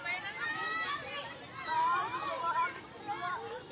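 A group of children's voices shouting and calling out over one another as they play, high-pitched, with the loudest calls about two seconds in.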